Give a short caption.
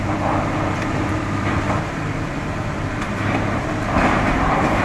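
Heavy diesel engine of a long-reach demolition excavator running steadily under load, its pitch shifting a little as the hydraulics work.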